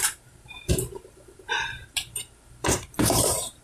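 Small toy pieces and packaging handled on a tabletop: scattered light clicks, taps and rustles, with a louder cluster of clicks near the end.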